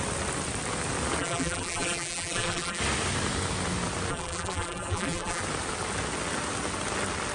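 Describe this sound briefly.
Heavy rain falling steadily and splashing on pavement, road and parked cars.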